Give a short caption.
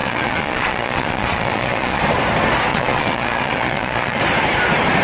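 Long rake of Rajdhani Express LHB passenger coaches passing close by at speed: a loud, steady rush of wheels on rail with clickety-clack over the joints.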